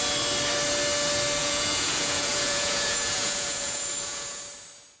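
Steady machine noise with a rushing, cutting character and a faint steady whine in it. It swells in at the start, holds, and fades away near the end.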